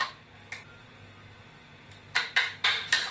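A metal spoon knocking against a plastic blender jar to shake off sweetened condensed milk: two single taps, then a quick run of about six taps near the end.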